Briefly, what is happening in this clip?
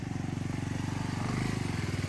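Motorcycle engine running with a steady pulsing beat as the bike comes up close and passes by. It grows louder.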